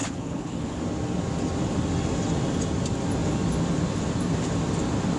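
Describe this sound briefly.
Electric blower on a waste-oil burner whining.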